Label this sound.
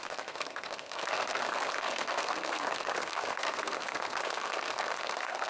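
applause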